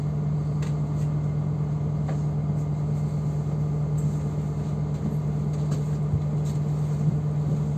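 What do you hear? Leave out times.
Interior noise of a city bus: a steady low hum and rumble from the running bus.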